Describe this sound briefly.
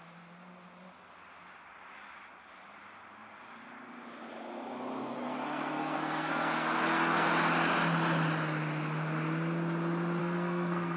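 Historic rally car engine running hard on a snowy ice track: it comes closer and passes at high revs.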